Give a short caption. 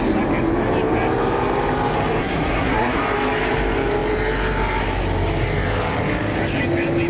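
Several late model stock car V8 engines racing around a short oval track.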